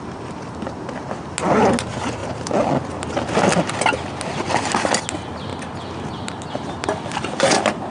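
Wood fire crackling in a small folding steel stove: sharp snaps and pops come at uneven intervals, with a few louder clusters of knocks about one and a half, three and a half and seven and a half seconds in.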